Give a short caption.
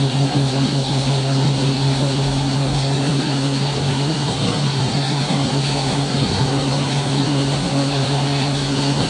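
Yamaha outboard motor driving a fishing boat, its pitch stepping up a few times as the throttle opens and the boat gets onto the plane.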